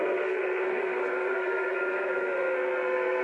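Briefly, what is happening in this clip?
CB radio receiver on AM hissing with band static through its speaker, with a steady whistle tone and fainter wavering tones sliding up and down over it.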